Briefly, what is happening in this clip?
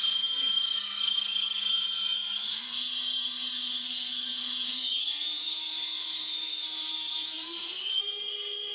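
Brushless quad motor spinning on the bench with a high whine, run up through different RPMs to check it for vibration.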